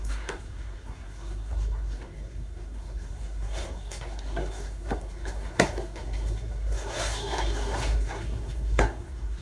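Cardboard toy box and the plastic packing inside it being handled: scattered knocks and clicks, with rustling around two-thirds of the way in and a sharper knock near the end, over a steady low hum.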